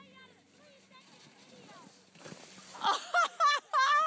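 A young child's high-pitched shrieks: about four short, loud bursts with gliding pitch near the end, after fainter children's voices earlier.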